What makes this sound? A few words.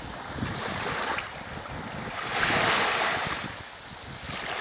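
ocean waves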